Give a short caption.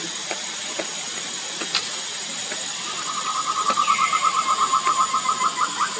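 Steady hiss of insects with a high, even whine.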